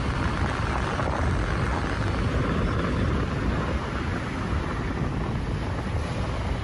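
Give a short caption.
Vehicle on the move up a hill road.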